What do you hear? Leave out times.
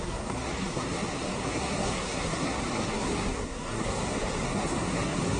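Atlantic surf breaking on a rocky shore: a steady rush of waves and washing water with no breaks.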